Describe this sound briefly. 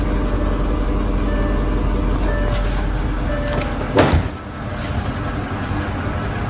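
A 4.5-litre V8 engine idling steadily.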